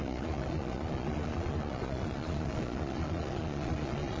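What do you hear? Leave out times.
Tractor engine running steadily while its mounted power sprayer blasts mist, with a rushing hiss over the deep engine note.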